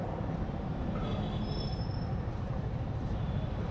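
Yamaha R15M motorcycle, a single-cylinder sportbike, running at low speed in a steady low rumble. A brief high squeal comes about one and a half seconds in.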